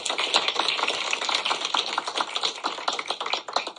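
Audience applauding, a dense patter of many hand claps that thins out near the end.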